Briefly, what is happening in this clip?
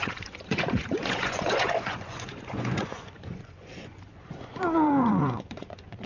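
Water splashing and streaming off a large trapped beaver as it is lifted out of shallow water, in irregular splashes and drips.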